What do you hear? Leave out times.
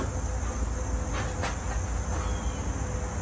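Steady background chirring of insects, over a low hum. A few faint light clicks come as the metal shut-off plate is worked into the slot of the gravity-fed grill's charcoal chute.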